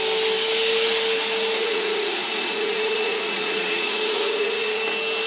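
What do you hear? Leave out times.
Bissell CleanView Helix bagless vacuum cleaner running steadily: a strong motor hum over a rush of suction noise.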